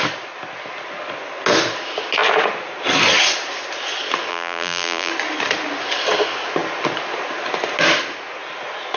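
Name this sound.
knife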